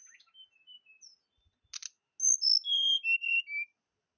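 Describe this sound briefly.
Brown-chested jungle flycatcher (SRDC) singing.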